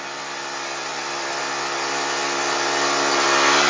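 Husqvarna lawn tractor engine running steadily, growing louder as the tractor drives toward the microphone and passes close by.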